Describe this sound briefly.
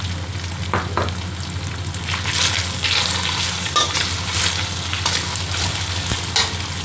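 Pork and garlic sizzling in a stainless-steel wok while a metal spatula stirs them.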